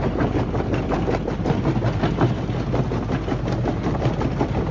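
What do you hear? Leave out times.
Screencore XL Dual-Power jaw crusher running under load: a steady machine hum overlaid with dense cracking and rattling as stone demolition rubble is crushed in the jaw.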